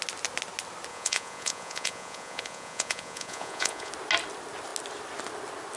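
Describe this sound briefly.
Wood fire crackling.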